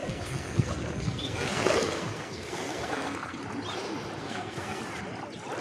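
Calm sea water lapping gently on a sandy shore, with wind on the microphone.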